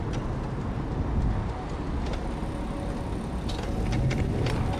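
Steady low rumble of wind and road noise while riding through city streets, with a few light clicks.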